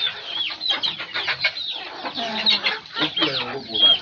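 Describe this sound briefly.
A flock of domestic chickens, hens and cockerels, clucking and cheeping continuously, many birds at once, as they crowd round to be fed, with occasional short knocks.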